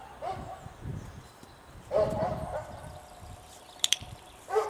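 A puppy barks in high, drawn-out yelps three times, the loudest a little after two seconds in. A training clicker clicks once about four seconds in, marking the puppy at the floor target.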